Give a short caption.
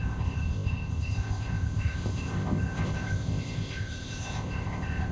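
Freight cars rolling past at track side.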